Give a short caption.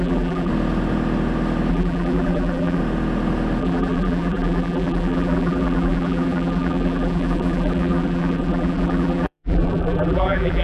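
Skid-steer loader engine running steadily.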